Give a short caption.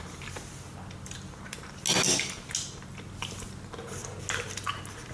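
Close-up eating sounds of a person chewing and slurping black bean noodles with seafood, with small wet clicks and several short noisy slurps.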